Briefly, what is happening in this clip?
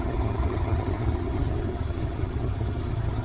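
Log-loaded truck's diesel engine running steadily at low revs, a low drone as the truck creeps slowly across a bridge.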